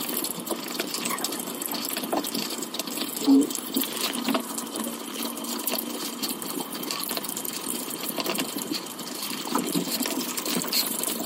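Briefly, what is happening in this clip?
Small dog eating wet food from a stainless steel bowl: faint, steady licking and chewing.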